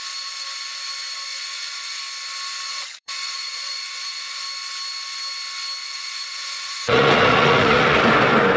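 Metal lathe running, a steady whine with several high tones over a hiss. About seven seconds in a louder, rougher noise starts as the cutting tool works the spinning shaft.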